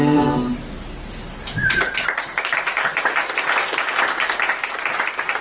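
An a cappella group's final held chord cuts off under a second in; after a short lull an audience breaks into applause that carries on to the end.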